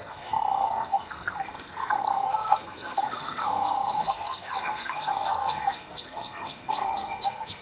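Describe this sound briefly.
Chorus of insects and frogs: a fast high trill runs throughout.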